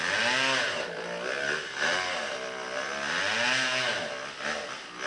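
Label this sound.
engine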